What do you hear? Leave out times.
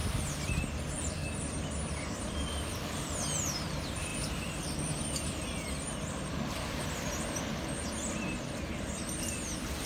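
Passenger hovercraft's engines and twin ducted propellers droning as the craft approaches across the water, growing steadily louder. Birds chirp faintly above the drone.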